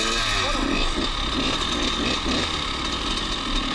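Small two-stroke Kawasaki KX dirt bike engines running, with a steady high whine.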